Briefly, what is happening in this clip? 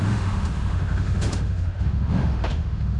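ATV (quad bike) engine running under load off-road, its low note rising and falling with the throttle, with a couple of brief clattering knocks.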